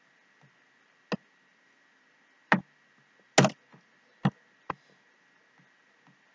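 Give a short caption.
Sharp clicks and taps of a computer mouse and keyboard during code editing: half a dozen separate clicks.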